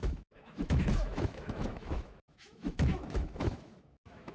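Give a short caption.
A fast series of heavy thuds and slams.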